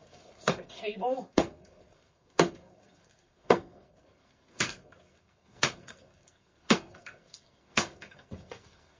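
Sledgehammer blows crushing a vintage metal data transfer switch box lying on carpet: a run of single sharp strikes, about one a second, nine in all.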